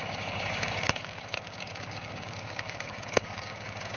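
Compact tractor's engine running steadily as it drives a belt-driven rotary brush cutter through grass, with a few sharp knocks, the loudest about three seconds in.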